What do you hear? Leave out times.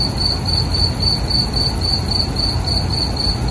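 Crickets chirping in a steady, rapid, evenly spaced pulse, high-pitched, over a low steady rumble.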